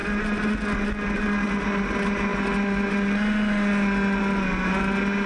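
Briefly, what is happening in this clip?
Stock Zenoah G260 PUM two-stroke gas engine of an RC crackerbox boat running steadily at high revs, heard close up from on board, its pitch holding nearly level with only slight wavers.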